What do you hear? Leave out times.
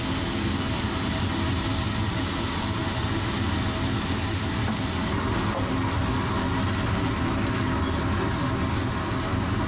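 Food sizzling on a hot flat-top griddle, a steady hiss over a constant low rumble.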